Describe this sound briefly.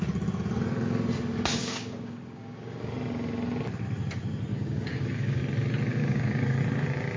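An engine running steadily at idle with a close, even pulse and a slightly wavering pitch.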